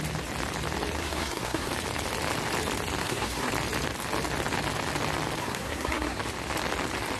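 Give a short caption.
Heavy rain falling steadily, a dense even patter.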